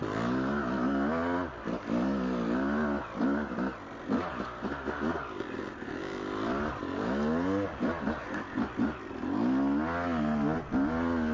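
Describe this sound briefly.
Yamaha YZ250 two-stroke single-cylinder dirt bike engine, ridden on a tight trail, its revs rising and falling over and over with the throttle.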